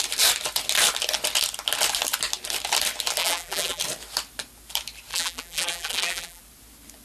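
Foil Pokémon booster pack wrapper crinkling as it is worked open by hand, a dense run of sharp crackles that stops about six and a half seconds in.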